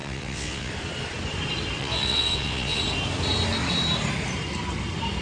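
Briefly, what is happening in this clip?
Road traffic noise: a steady low rumble of passing vehicles.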